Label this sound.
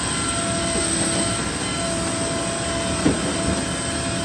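machinery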